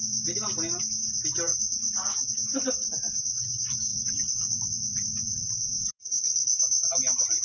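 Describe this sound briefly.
A loud, steady chorus of insects: a shrill, high, finely pulsing drone.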